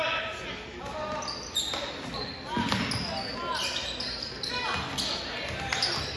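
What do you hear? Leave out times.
Basketball dribbled on a hardwood gym floor, with short high sneaker squeaks and voices from players and spectators, in a large gym's echo.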